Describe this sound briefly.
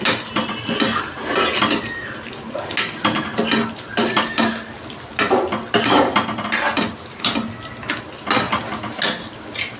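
A metal ladle stirring thick chicken curry in a metal kadhai, scraping and clinking irregularly against the pan's sides and bottom.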